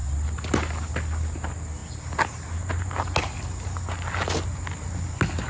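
Sharp pops of a baseball smacking into a leather youth infield glove (Bradley Next Play 11.5") during a game of catch: three loud pops, about half a second in, midway, and near the end, with a softer knock between the first two. Fainter scuffs of steps on infield dirt come in between.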